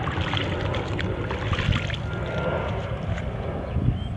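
Jet airliner flying low overhead, a steady, even rumble of engine noise.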